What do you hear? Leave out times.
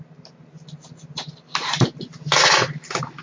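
A sealed trading-card box and its wrapping being torn open by hand.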